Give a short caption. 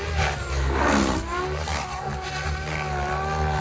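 Goblin 700 electric RC helicopter, driven by an Xnova 4530 motor, flying hard aerobatics: the main rotor and the motor-and-gear whine rise and fall in pitch with each change of load.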